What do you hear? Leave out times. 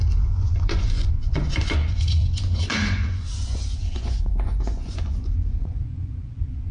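A white threshold trim strip being handled and pressed into place along a door sill over laminate flooring: scattered rubbing, scraping and light knocking, over a steady low rumble.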